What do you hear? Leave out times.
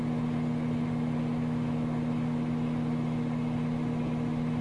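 Microwave oven running: a steady, unchanging low hum.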